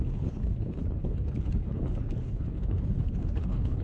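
Mountain bike riding down a dirt singletrack: a steady low rumble of wind on the microphone and tyres on the trail, with a constant stream of quick rattles and clicks from the bike over the rough ground.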